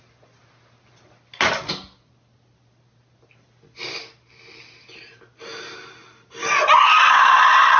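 A person's voice: a short sharp burst about two seconds in, a few faint breathy sounds, then a loud vocal outburst lasting about a second and a half near the end.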